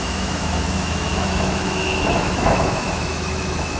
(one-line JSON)
{"title": "民富路三段, Yangmei Dist. - in the railroad track side", "date": "2017-08-12 16:00:00", "description": "in the railroad track side, traffic sound, birds sound, Cicada cry, The train runs through\nZoom H2n MS+XY", "latitude": "24.93", "longitude": "121.10", "altitude": "122", "timezone": "Asia/Taipei"}